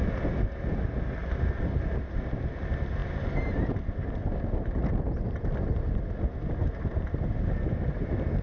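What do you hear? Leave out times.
1979 Land Rover Series 3 109-inch running as it drives along, its engine and road noise mixed with wind buffeting the bonnet-mounted camera's microphone.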